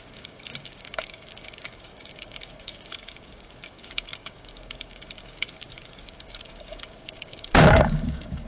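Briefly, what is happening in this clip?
Underwater sound of a band-powered speargun being fired.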